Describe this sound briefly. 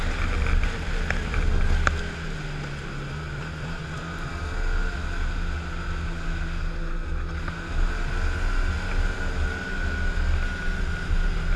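Arctic Cat snowmobile engine running under way along a trail, with wind buffeting the microphone.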